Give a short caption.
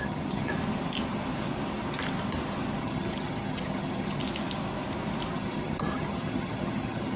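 Metal spoon clinking and tapping against a plastic food container and bowl as food is scooped: a few light clicks.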